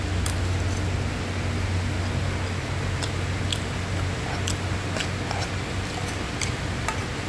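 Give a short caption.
Metal spoon stirring fried rice in a non-stick frying pan: irregular light clicks and scrapes as the spoon knocks against the pan, over a steady low hum.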